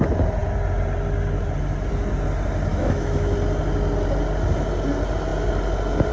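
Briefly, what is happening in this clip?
Diesel engine of a CAT 308 mini excavator running steadily with a low hum.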